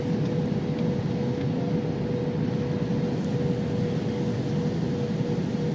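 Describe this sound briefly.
Airbus A321 cabin noise on final approach: a steady rush with a constant hum-like tone running through it.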